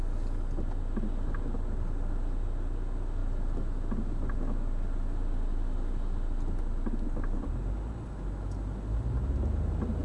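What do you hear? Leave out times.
Car cabin noise on a wet road: a steady low rumble of engine and tyres.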